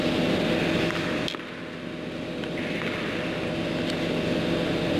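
Steady low mechanical hum made of several constant tones over a hiss, with a few faint ticks about a second in.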